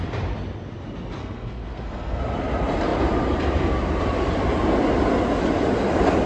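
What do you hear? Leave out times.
R68 subway train of the D line pulling into the station.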